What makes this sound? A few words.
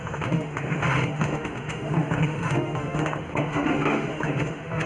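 stirring spatula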